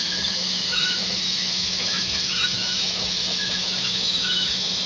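Steady hiss of steam escaping from a standing DR class 23.10 steam locomotive, with a steady low hum underneath.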